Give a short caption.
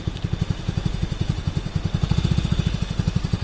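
ATV engine running steadily under throttle.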